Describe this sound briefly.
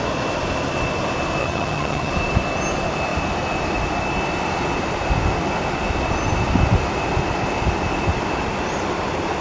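River water rushing over rock rapids and a small cascade: a steady, loud rushing. Occasional low rumbles come and go through it.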